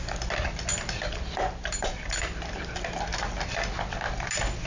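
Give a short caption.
Bernese Mountain Dog eating kibble with steak and gravy from a stainless steel bowl.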